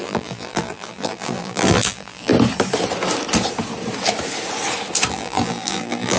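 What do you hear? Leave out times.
A parcel being handled and unwrapped by hand.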